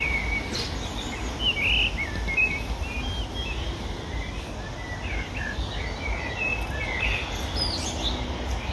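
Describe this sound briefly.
Small birds chirping in short, scattered calls over a steady low outdoor background noise.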